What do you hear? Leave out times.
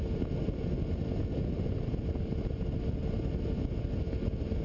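Yamaha 150 HP V6 outboard running at a steady speed, its even hum over the rush of wind and water as the boat planes.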